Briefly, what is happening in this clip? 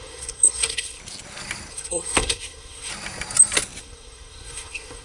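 A homemade wooden string-and-pulley mechanism being worked: a soft rustle.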